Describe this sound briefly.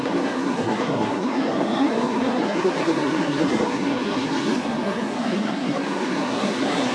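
BNSF intermodal freight train rolling past: a steady rumble of wheels on the rails, with an occasional click.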